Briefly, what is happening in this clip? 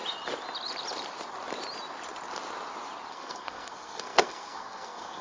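Heavy canvas swag with its built-in mattress being rolled up by hand on grass: rustling and scraping of the canvas, with scattered knocks.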